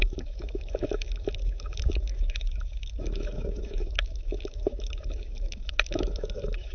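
Shallow creek water gurgling and lapping, with many small irregular clicks and splashes over a steady low rumble.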